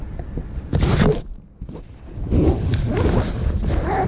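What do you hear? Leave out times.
Handling noise on the camera's microphone: cloth rubbing and rustling against it as the camera is covered or stowed.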